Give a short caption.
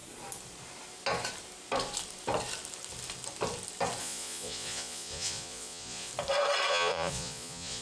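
Diced cured pork frying in a stainless steel skillet: steady sizzling while a wooden spatula stirs and scrapes it.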